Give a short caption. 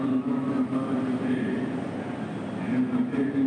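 A man's speech amplified over public-address loudspeakers in a large hall, coming in phrases with short breaks.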